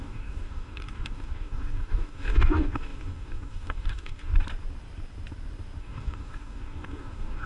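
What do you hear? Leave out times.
Mountain bike riding over a dirt trail, heard from a camera on the rider: steady wind buffeting and tyre rumble, with frequent rattles and clicks from the bike. Harder knocks come as it hits bumps.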